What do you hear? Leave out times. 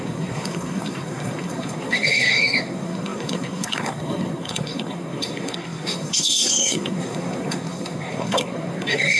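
Bird calls.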